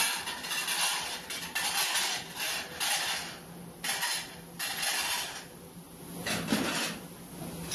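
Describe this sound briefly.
Ceramic plates clattering and knocking together as a stack is handled at a stainless steel dish sink, in quick irregular clinks, over a steady low hum.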